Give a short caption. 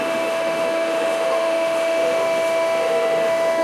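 Tokyo Metro 8000 series train's Mitsubishi thyristor armature chopper whining with a steady, even-pitched hum and its overtones while the train runs, heard from directly above the chopper unit.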